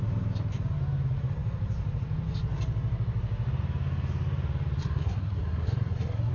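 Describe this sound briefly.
Polaris RZR side-by-side UTV engine running at a low, steady crawl, heard from onboard, with scattered clicks and knocks over it.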